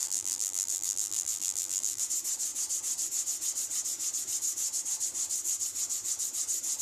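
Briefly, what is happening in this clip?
A waterstone rubbed back and forth on sandpaper laid flat, to flatten a sharpening stone that has worn out of flat.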